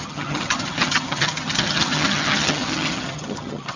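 Hard plastic wheels of a children's ride-on toy jeep rolling over asphalt under an adult's weight: a steady rolling noise with many small rattling clicks.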